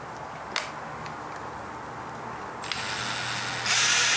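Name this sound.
drill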